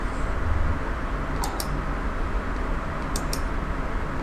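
Computer mouse clicks: two quick pairs of clicks and a single click near the end, over a faint low hum.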